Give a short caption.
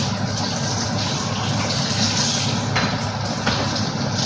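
Something cooking in a covered aluminium stock pot on the stove boils with a steady bubbling noise.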